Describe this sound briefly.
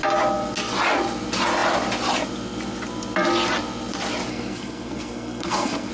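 Spatula scraping and stirring eggs with diced potatoes and onions across the bottom of a cast iron skillet, over a light sizzle of frying.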